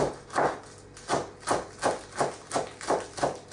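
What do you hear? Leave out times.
Kitchen knife finely shredding a rolled-up lettuce leaf on a chopping board.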